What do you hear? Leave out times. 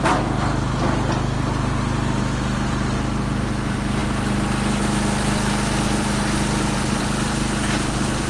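The 35 hp Briggs & Stratton Vanguard V-twin engine on a branch logger, running steadily at speed.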